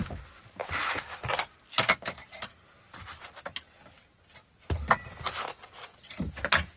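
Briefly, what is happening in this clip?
Wooden knocks and clatter as pine boards are handled.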